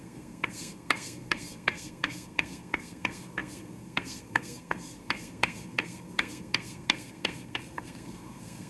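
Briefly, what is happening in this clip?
Chalk tapping and ticking against a chalkboard as a diagram is drawn.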